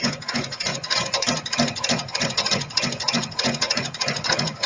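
Industrial sewing machine running fast, stitching through thick braided boat rope: a rapid, even mechanical clatter with a regular pulse several times a second.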